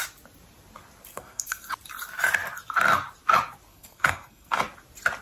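Biting off and chewing frozen grape ice cream from a push-up tube: a string of irregular short biting and mouth sounds.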